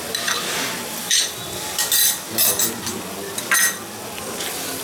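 Spice paste (masala) with a splash of water simmering and sizzling in a steel kadai, with a steel spatula scraping against the pan a few times.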